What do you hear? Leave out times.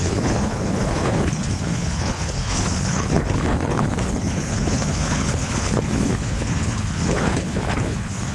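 Kawasaki Ninja 650's 649 cc liquid-cooled parallel-twin engine running steadily under way as the bike gathers speed from about 95 to 118 km/h, heard from onboard with wind noise on the microphone.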